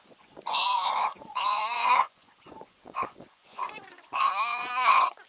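Cape buffalo bawling in distress while pinned down by lions: three long, loud, wavering calls, with a couple of short ones between the second and third.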